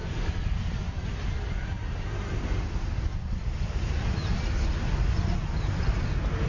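Wind buffeting the microphone: a steady, loud, low rumble.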